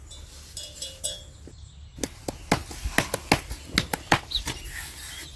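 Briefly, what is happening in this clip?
Flatbread being baked on a domed iron saj griddle over a small wood fire.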